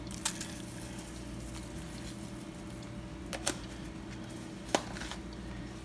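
Seasoning container handled and shaken over a pot: a few short, sharp clicks and taps, the loudest about five seconds in, over a faint steady hum.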